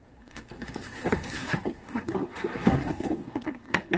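Cardboard shipping carton and a plastic-wrapped toy box being handled and lifted out: irregular rustling, scraping and crinkling, with a dull bump about three seconds in.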